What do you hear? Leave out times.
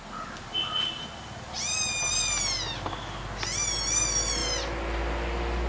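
Kitten meowing: two long, high-pitched meows in a row, each sagging slightly in pitch, with a few faint short squeaks before them. A low steady hum sets in under them and carries on.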